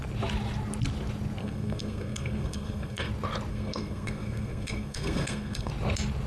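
A person chewing a mouthful of rice close to the microphone, with irregular sharp smacking clicks from the mouth, more of them in the second half.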